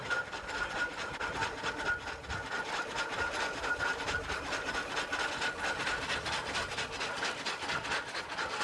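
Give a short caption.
Fowell steam traction engine travelling along a road.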